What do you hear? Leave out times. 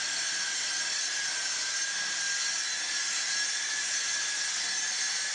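Handheld electric disc sander running steadily as it sands a terrazzo floor: a continuous grinding hiss with a thin whine that wavers slightly in pitch.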